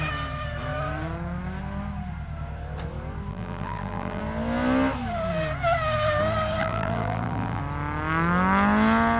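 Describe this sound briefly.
Toyota AE86's engine revving hard and dropping back over and over as the car is drifted, with the rear tyres skidding and squealing. The engine pitch climbs and falls several times.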